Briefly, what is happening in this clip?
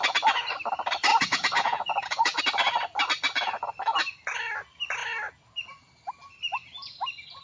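Watercock calling.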